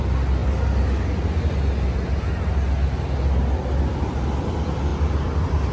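Steady low rumble of motor vehicles and road traffic.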